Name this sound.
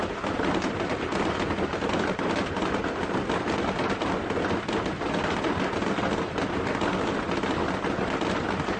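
cat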